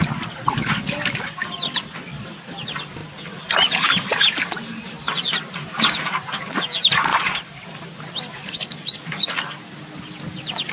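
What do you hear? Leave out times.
Ducklings peeping in short, high, repeated cheeps, with water splashing and sloshing in a metal basin.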